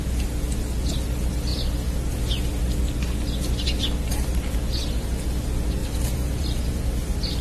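Small birds chirping in short, high notes repeated every half second to a second, over a steady low rumble. A few faint clicks come in between.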